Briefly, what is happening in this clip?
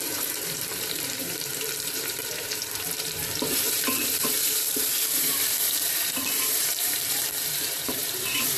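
Chopped onions and ginger-garlic paste sizzling steadily in hot mustard oil in an aluminium pressure cooker, with a metal spoon scraping and stirring now and then.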